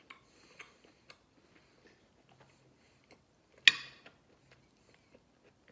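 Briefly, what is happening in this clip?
A person chewing a tough piece of beef, with faint wet clicks and mouth noises.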